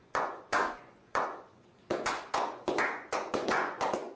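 Slow clap: a small group of people clapping, single claps about half a second apart at first, speeding up to several claps a second, each with a short echo.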